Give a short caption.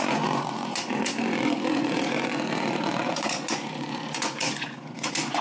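Two Beyblade spinning tops whirring and rattling across a plastic stadium floor, clacking sharply against each other several times.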